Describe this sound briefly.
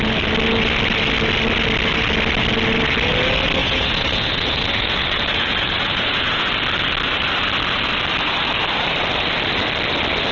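Electric pusher motor and propeller of a Multiplex EasyStar RC plane running in flight, heard from an onboard camera under heavy wind rush over the microphone.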